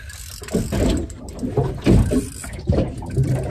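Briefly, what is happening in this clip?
Spinning fishing reel being wound in against a fish, its gears clicking, with irregular knocks and bumps of tackle and handling against the boat as the fish is brought alongside.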